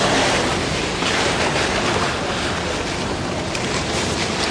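Fabric rustling and rubbing right against a clip-on microphone as a lightweight pair of track pants is handled: a loud, rough hiss that swells and eases.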